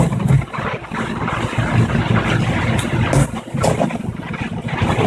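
Hands unpacking a shipped parcel at a table: several short sharp knocks and clicks of packaging being handled, the loudest just before three seconds in and a pair near the end, over a steady low hum that dims about three seconds in.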